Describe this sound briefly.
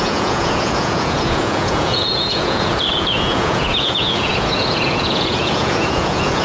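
Birds calling in open grassland: many short chirps and whistled phrases over a steady noisy background.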